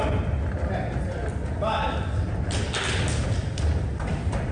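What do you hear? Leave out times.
Dull thuds of feet running and landing on a sprung cheerleading floor, with a couple of sharper impacts and scattered voices.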